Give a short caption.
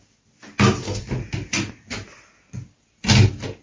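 Clear plastic vent cover being pushed and worked into a round hole in a window pane: the plastic knocks and scrapes against the glass in three clusters of clatter.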